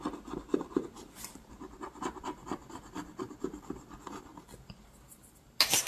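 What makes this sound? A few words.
scratching on paper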